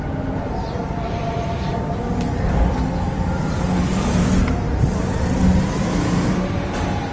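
Steady road traffic rumble with a few faint, short, high chirps.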